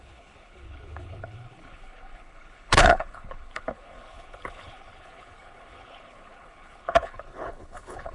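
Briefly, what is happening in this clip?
Underwater water noise picked up by a camera in a housing, with scattered sharp knocks and clicks.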